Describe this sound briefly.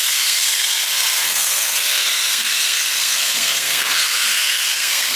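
LMS Princess Coronation Class steam locomotive 'Duchess of Sutherland' pulling away with its cylinder drain cocks open.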